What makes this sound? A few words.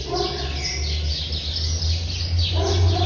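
birds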